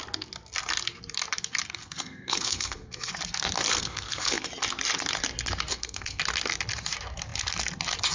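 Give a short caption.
Gold foil wrapper of a trading-card pack crinkling and tearing as it is pulled open by hand: a dense run of crackles with a few short pauses.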